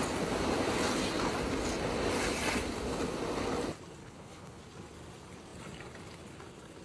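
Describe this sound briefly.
Kayak breaking a path through thin sheet ice: a loud, continuous crunching and rushing of shattering ice shards.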